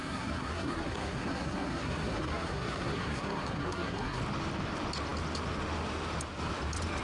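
Metal spoon and fork clinking a few times against a steel cooking pot as stuffed cuttlefish are turned in their simmering sauce. The clinks come over a steady low background noise.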